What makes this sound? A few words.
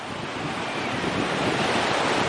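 ocean waves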